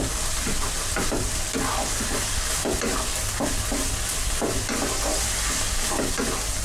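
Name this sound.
frying pan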